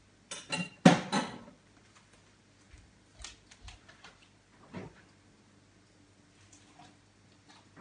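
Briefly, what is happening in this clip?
Kitchenware handling.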